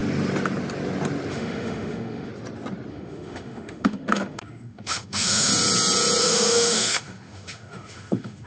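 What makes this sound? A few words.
drill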